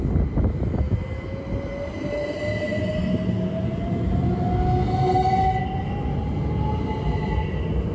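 A pair of Class 387 electric multiple units pulling away: their traction motors give a whine that climbs steadily in pitch as they accelerate, over a low rumble of wheels on the track. A sharp knock comes at the very start.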